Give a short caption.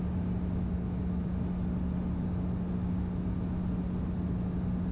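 Cabin drone of a CRJ-700's rear-mounted GE CF34 turbofans at taxi power: a steady low hum holding one pitch over an even rush of engine and airflow noise.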